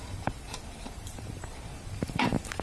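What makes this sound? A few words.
ladle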